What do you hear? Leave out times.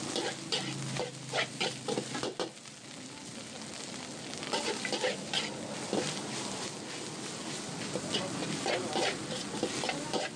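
Metal spatula repeatedly scraping and clanking against a large steel wok while egg, beef and rice fry with a steady sizzle.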